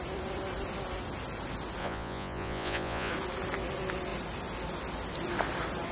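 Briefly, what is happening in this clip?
Insects stridulating in grass.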